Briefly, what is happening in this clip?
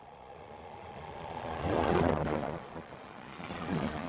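Electric freight train passing at speed.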